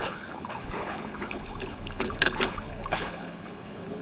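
Crucian carp splashing in a landing net as it is lifted from the water, with water dripping, and a few short sharp clicks about two to three seconds in.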